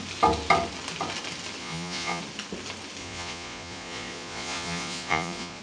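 Plastic slotted spatula scraping and knocking against a nonstick frying pan as golden-brown noodle patties are lifted out, over the sizzle of a little oil on a low flame. The sharpest knock comes about five seconds in.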